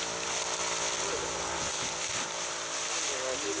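Dry rice straw rustling and crackling as it is pulled up and gathered by hand, over a steady mechanical hum. Voices murmur in the background.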